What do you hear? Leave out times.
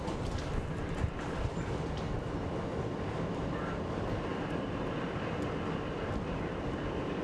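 R160 subway train running at speed, heard from inside the front car: a steady rumble of wheels on rail with clickety-clack over the track joints.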